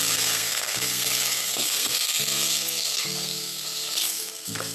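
Raw chicken pieces sizzling loudly as they go into hot oil in a metal pot and are stirred with a wooden spoon, the start of browning the chicken; the sizzle eases off slowly, with a few knocks of the spoon against the pot.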